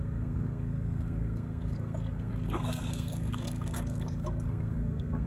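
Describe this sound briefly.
Water sloshing and trickling, with many small splashes over a steady low rumble.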